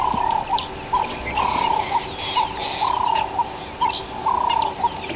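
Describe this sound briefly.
An animal calling.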